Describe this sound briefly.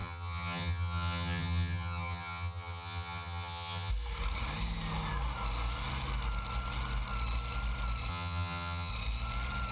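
Supercharged Hemi V8 engines of a multi-engine pulling tractor running at a loud, heavy idle, blipped a few times with short revs.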